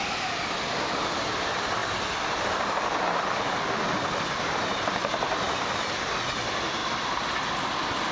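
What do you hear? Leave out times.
An Amtrak passenger train passing close at speed: a loud, steady rush of wheels and air with rail clatter.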